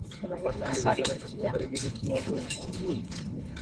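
Indistinct talking at a dinner table, with metal cutlery clinking against plates several times.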